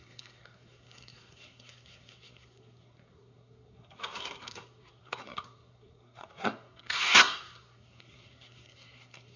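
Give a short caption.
Liquid-filled rubber balloons being cut open with scissors over a glass bowl and emptied, with sharp snips and their glue, water and borax activator splashing out into the bowl.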